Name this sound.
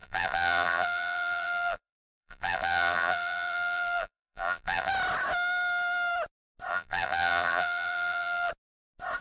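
rooster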